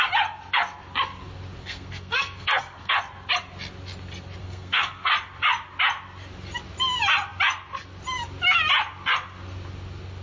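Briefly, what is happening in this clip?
White German Shepherd puppy yapping in quick runs of short, high-pitched barks, several at a time.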